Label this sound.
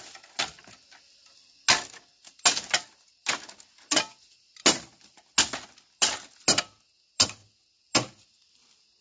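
wood chopping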